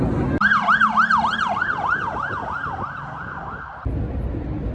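Emergency vehicle siren in fast yelp mode, its pitch rising and falling about three times a second; it starts and cuts off abruptly, and low city traffic rumble follows.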